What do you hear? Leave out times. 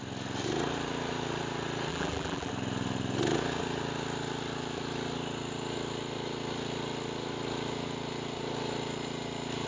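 Small single-cylinder Briggs and Stratton petrol engine on a concrete power trowel running steadily.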